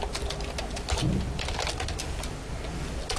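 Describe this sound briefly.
Computer keyboard being typed on: irregular short runs of key clicks with small pauses between them.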